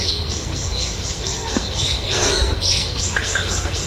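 A songbird calling a fast run of short, high, downward-sliding notes, about four a second, over a steady low rumble.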